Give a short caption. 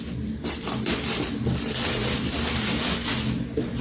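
A cardboard laptop box and its paper and plastic wrapping being opened by hand, crinkling and tearing in irregular rustles.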